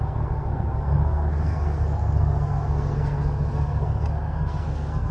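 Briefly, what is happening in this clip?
KrAZ six-wheel-drive truck's diesel engine running under load, a steady low rumble, as it tows a trolleybus through snow.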